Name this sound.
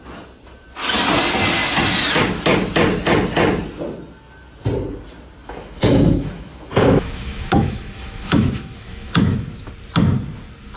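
hammer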